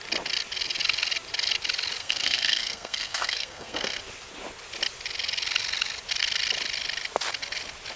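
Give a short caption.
Japanese ryoba pull saw cutting down the cheek of a tenon in a softwood 4x2: runs of quick, hissing saw strokes.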